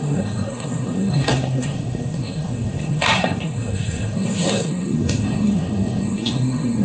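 Boiled mangrove clam shells clicking against each other as they are handled and pried apart by hand: a handful of short sharp clicks, the loudest about three seconds in, over a steady low hum.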